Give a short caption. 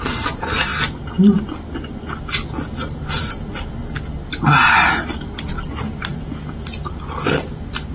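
Close-up eating sounds of kimchi ramen.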